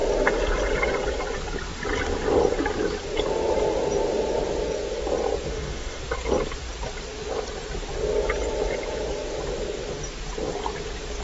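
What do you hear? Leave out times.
Muffled underwater sound heard through a camera's underwater housing.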